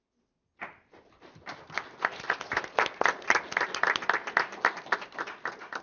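A small audience applauding: the clapping starts about half a second in after a brief hush, builds, and thins out near the end.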